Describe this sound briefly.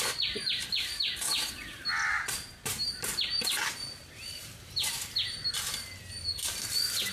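Birds chirping steadily in the background.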